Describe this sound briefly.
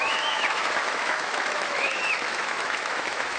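Audience applause from a gym crowd of children and adults.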